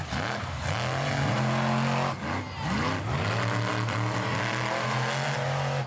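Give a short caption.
Monster truck engines racing side by side. The throttle is opened and closed again and again, so the engine pitch rises and falls in a string of revs.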